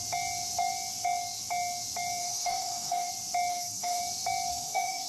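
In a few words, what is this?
crossing bell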